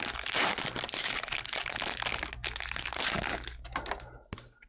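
Hands sliding and flipping through a stack of glossy baseball cards: a quick, dense run of small clicks and card-on-card scrapes that thins out over the last second and then stops.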